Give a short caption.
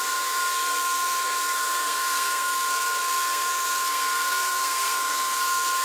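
A few faint knocks.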